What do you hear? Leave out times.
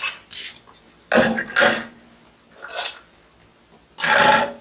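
Handling sounds of plastic and glass baby-bottle gear and kitchen appliances: a string of irregular clicks, taps and clatters as items are picked up, set down and moved.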